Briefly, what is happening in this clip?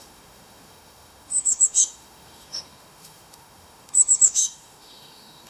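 Small songbird calling.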